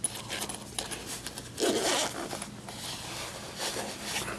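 Zipper on a soft padded carrying case being pulled open in a few rasping runs, loudest about two seconds in, followed by quieter fabric rustling as the case is handled.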